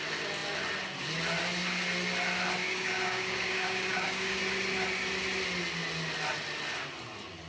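Electric mixer motor running, blending powdered dye and an algae-based thickener into water. The motor hum steps up in pitch about a second in, holds steady, then winds down and stops near the end.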